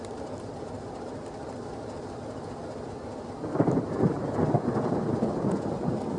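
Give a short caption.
Thunder.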